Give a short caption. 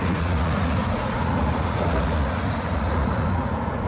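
Outdoor ambience of wind rumbling on the microphone over distant road traffic, steady throughout.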